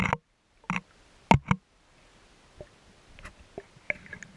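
Underwater noise heard through a camera's waterproof housing: a brief loud rush of water at the start, then a few sharp knocks about a second in and again around a second and a half, followed by faint scattered clicks.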